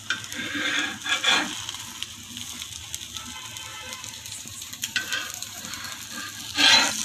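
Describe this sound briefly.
Egg-filled bread slices frying in oil on a tawa, a steady sizzle throughout.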